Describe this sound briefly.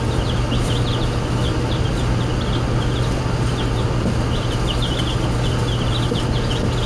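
Baby chicks peeping: many short, high cheeps that come in bunches, over a steady low hum.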